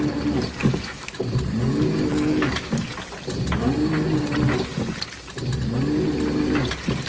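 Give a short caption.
2012 LG WaveForce top-load washer's direct-drive motor agitating the wash.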